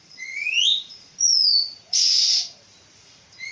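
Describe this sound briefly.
Oriental magpie-robin calling.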